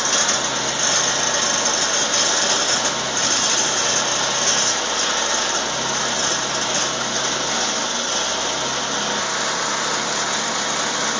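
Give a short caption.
Homemade branch chipper, belt-driven by a small air-cooled engine, running steadily and cutting fed-in leafy branches into wood chips. The engine noise is mixed with the noise of the wood being chipped.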